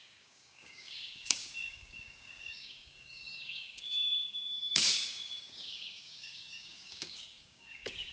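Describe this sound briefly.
Dry sticks and twigs being handled, broken and dropped onto a kindling pile: rustling and clattering with a handful of sharp snaps spread through. Birds sing in the background, with short clear whistled notes.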